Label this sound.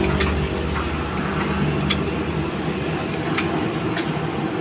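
caulking gun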